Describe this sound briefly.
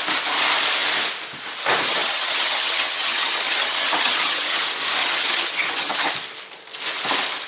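Thin plastic bag crinkling and rustling loudly as it is pulled and torn open.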